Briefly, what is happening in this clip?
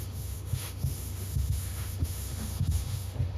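Cloth wiping a sprayed tabletop and drawer stand.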